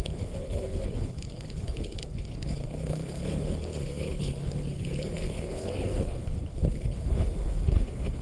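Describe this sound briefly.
Dirt bike engine running while the bike stands still.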